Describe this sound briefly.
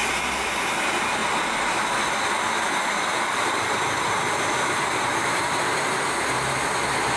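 A KiHa 40 diesel railcar's engine idles at the platform.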